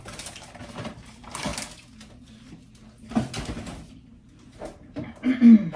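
Rustling and light knocks of things being handled in a small room, with a short burst of a voice about five seconds in.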